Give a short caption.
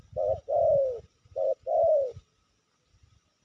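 Spotted dove cooing.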